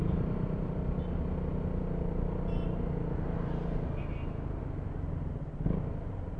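KTM Duke 200's single-cylinder engine running steadily at low road speed, heard from the bike itself, with a steady engine note and no change in pitch.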